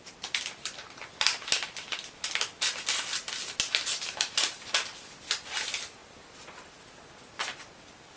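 Paper envelope being torn open by hand: a quick run of sharp rips and paper rustles for several seconds, then a few scattered crinkles as the card is handled.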